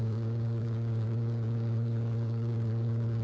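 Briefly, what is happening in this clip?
Maddoxjets Cyclone 50 pulsejet engine running continuously at full power, a loud steady low buzz whose pitch does not change.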